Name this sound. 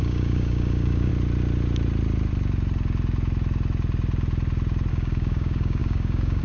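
motorcycle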